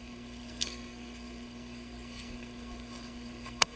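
Light handling clicks of a plastic router case and its antenna cable connector, with one sharper click near the end as the case is set down on the workbench, over a steady low hum.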